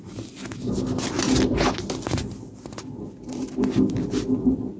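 Rustling and scraping handling noise on the camera's microphone, uneven and scratchy, with a sharp knock a little past two seconds in.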